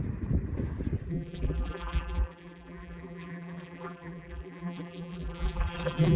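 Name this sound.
wind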